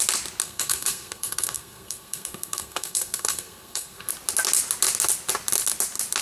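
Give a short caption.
Wood campfire crackling.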